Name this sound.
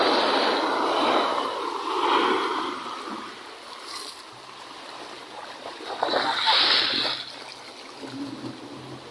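waves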